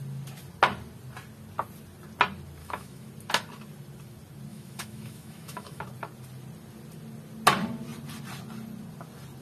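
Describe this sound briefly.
Kitchen knife chopping through raw chicken and striking a wooden cutting board.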